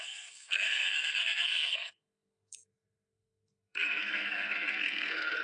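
Goat bleating: a wavering bleat trails off, then a second full bleat comes about a second in. After a short silence, a different long, steady sound starts about four seconds in.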